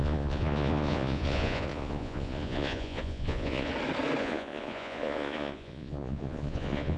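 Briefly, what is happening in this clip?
Wind buffeting the microphone during a fast descent down a ski slope.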